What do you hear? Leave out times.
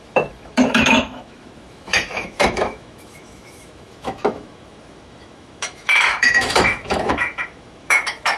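Dishes being put away from a drying rack: an irregular clatter of ceramic clinks and knocks as plates, bowls and mugs are lifted out and set down, some in quick runs of two or three, with short pauses between.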